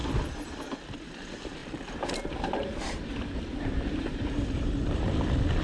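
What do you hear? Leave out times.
Specialized Rockhopper mountain bike ridden over a rough dirt trail: tyres rolling and crunching, with the bike clattering and knocking over bumps, and wind rushing over the microphone.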